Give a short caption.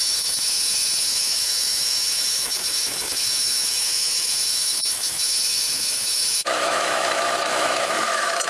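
Small bench belt grinder running with a steady whine.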